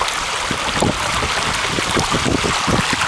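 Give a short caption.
Water rushing and splashing along a plywood sailing-kayak trimaran's outrigger float and hull as the boat moves through light chop, with low rumbles of wind on the microphone at times.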